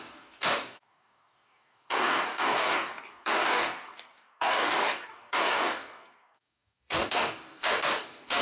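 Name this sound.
pistol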